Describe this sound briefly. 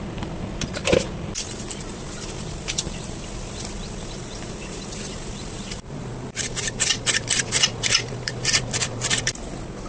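Steel ladle clinking and scraping against a steel kadai while stirring mushrooms in turmeric water.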